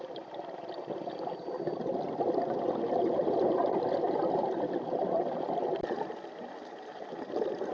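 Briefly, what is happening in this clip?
Underwater scuba breathing through a regulator.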